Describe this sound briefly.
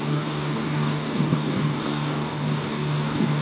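A sailboat's auxiliary engine running steadily under motor, a low, even drone over a steady hiss.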